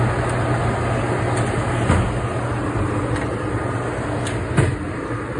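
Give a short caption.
Steady whirring hum of commercial kitchen ventilation, broken by a handful of sharp knocks and clanks.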